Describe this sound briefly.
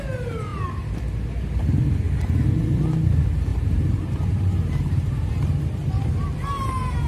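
Busy roadside noise of voices and motor vehicles.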